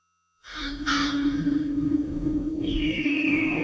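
Two short, harsh bird calls about a second in, then a longer high call that slowly falls in pitch near the end, over a low steady drone.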